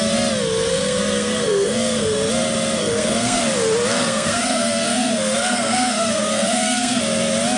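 Multirotor drone's electric motors and propellers whining steadily, heard on board the drone, the pitch wavering up and down as it flies.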